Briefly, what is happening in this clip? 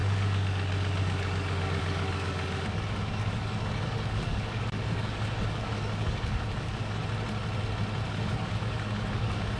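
2003 Nissan Murano's engine idling steadily, just restarted and running to draw coolant into a newly replaced radiator.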